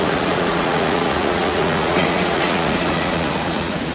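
Steady mechanical noise of a forklift mast assembly workshop floor, with a low hum and no distinct impacts.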